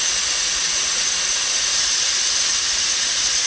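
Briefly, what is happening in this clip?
Kitchen faucet running into a sink piled with soap suds: a loud, steady hiss.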